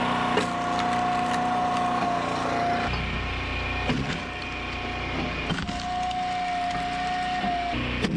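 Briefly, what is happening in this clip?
Hydraulic log splitter running steadily, its ram driving oak pieces onto the wedge so the wood cracks and splinters. There are several sharp cracks, and a high whine in the machine's drone breaks off and returns several times.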